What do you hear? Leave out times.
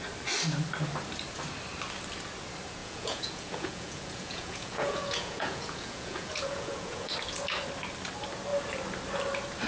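Close-miked eating sounds: wet chewing and mouth noises with many small sharp clicks, as of chopsticks on bowls and shells.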